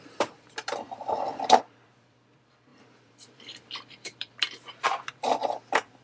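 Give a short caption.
Handling noise: scattered clicks, taps and scrapes as a small circuit board and its bundle of wires are moved about by hand close to the microphone.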